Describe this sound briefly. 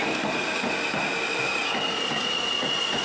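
R160B subway train rolling along the track, its wheels knocking over rail joints, with a high-pitched wheel squeal that holds and shifts to a new pitch several times.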